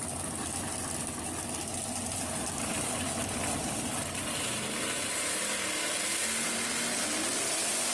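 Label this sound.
car engine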